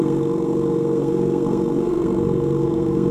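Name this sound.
car exhaust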